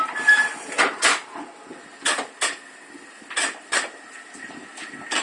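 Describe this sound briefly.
QT4-24B semi-automatic fly ash block machine at work: scattered metal clanks and knocks from its moulds, levers and pallets.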